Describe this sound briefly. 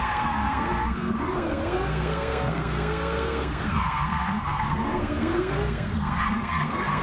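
Turbocharged Lexus 1UZ-FE V8 in a drift car, heard on board, revving up and dropping back again and again under throttle. Tyres squeal in several stretches as the car slides.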